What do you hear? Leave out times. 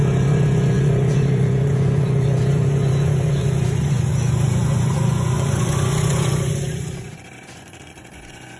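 ATV engine running loud and steady close by under throttle.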